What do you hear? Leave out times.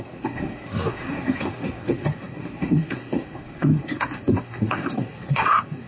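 Light scratching and scattered sharp clicks from a green plastic brush on a long metal stick being rubbed along a cat's face and fur.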